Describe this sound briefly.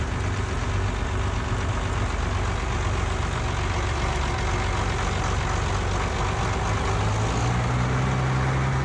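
Large Schlüter four-wheel-drive tractor's diesel engine running steadily.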